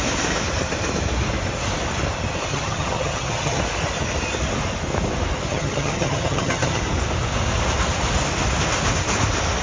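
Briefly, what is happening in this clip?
An intermodal freight train's double-stack container cars and trailer-carrying flatcars roll past close by, their steel wheels on the rails making a steady, loud rumble.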